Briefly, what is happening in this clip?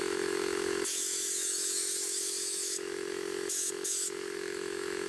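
Homemade 12-volt air compressor, a small direct-drive 12 V pump on an old compressor tank, running with a steady drone.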